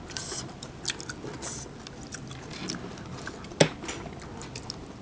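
People chewing food close to the microphone: soft wet mouth sounds and small clicks, with one sharper click nearly four seconds in.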